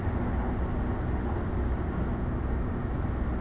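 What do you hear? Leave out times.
Commuter train running, heard from inside the carriage: a steady rumble of wheels on rail with running noise.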